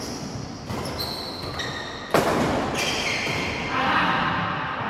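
Badminton rally in a reverberant tiled hall: rackets striking the shuttlecock, with the sharpest hit a little over two seconds in, amid short high squeaks of shoes on the tile floor.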